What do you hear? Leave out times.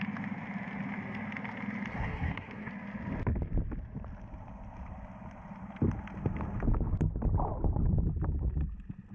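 Muffled underwater sound picked up by a GoPro in its housing: water surging and sloshing steadily.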